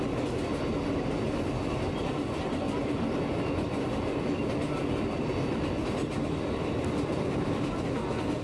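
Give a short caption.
Inside a New York City R142A subway car running steadily on elevated track: a continuous rumble of wheels on rail with faint steady tones from the running gear and scattered light clicks.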